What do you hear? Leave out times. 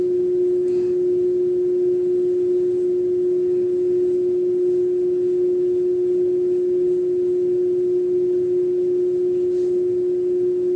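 A steady, unchanging mid-pitched tone, like a constant hum, runs under everything.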